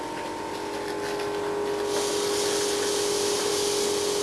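Steam hissing from a live steam model traction engine, starting about two seconds in and holding steady over a constant hum.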